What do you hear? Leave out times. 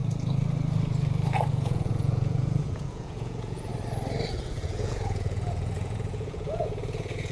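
Motorcycle engine running close up with fast, even firing pulses.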